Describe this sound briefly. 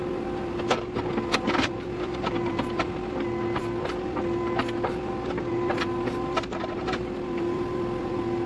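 Backhoe loader's diesel engine and hydraulics running under load, heard from inside the cab.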